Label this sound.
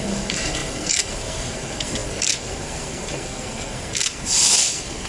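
touchscreen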